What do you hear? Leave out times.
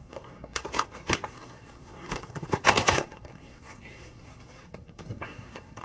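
Clear plastic blister packaging being handled and opened.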